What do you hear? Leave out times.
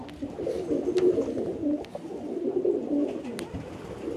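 Several Zamość pigeons cooing together in a loft, their calls overlapping continuously.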